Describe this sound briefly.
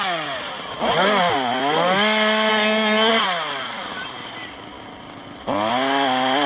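Chainsaw cutting through a fallen tree's limb, its pitch dropping each time the chain bites into the wood and rising again as it frees up, several times over.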